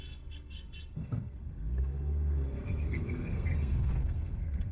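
Car engine heard from inside the cabin while driving, its low rumble growing heavier and louder about two seconds in as the car pulls up a slope.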